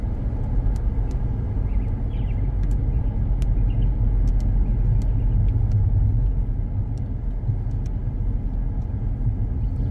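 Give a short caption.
Car in motion heard from inside the cabin: a steady low rumble of road and engine noise.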